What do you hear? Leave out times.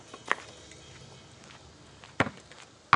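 Basketball bouncing on an asphalt driveway: single sharp bounces at uneven spacing, about a dozen of them.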